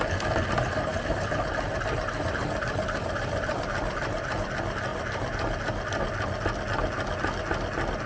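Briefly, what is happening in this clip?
Meat grinder running steadily, its auger turning.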